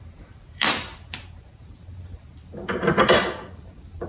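Metal wrench clicking and clinking on a sway bar end link's nut and bolt as the link is fitted to the lower control arm: one sharp click about a second in, then a quick cluster of clicks around three seconds in, the loudest.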